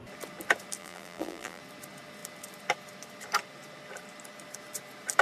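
Scattered clicks and light knocks at irregular intervals as a lead-acid battery pack and its metal bracket are pried and lifted loose inside a UPS case, the adhesive foam pad that holds them being torn free.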